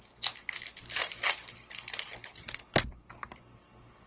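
Rustling and crinkling from trading cards and their pack wrapper being handled, in a few short bursts, with one sharp tap about three seconds in.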